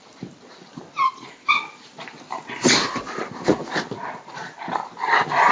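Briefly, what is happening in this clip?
A border collie and a Czechoslovakian wolfdog wrestling.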